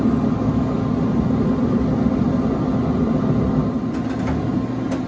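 Steady hum of a Pit Boss 7 Series vertical pellet smoker's fan running, with a few faint clicks about three and a half to four and a half seconds in.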